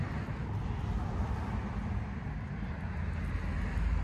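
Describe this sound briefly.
Motor vehicle traffic.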